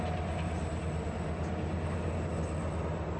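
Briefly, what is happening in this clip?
Battery-powered toy locomotive's small electric motor and plastic gears running steadily as it pulls its cars around a plastic track, a continuous whir with a fast rattle of wheels on the rails.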